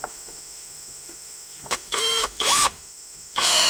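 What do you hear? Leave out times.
Power drill running in bursts: a few quick pulses.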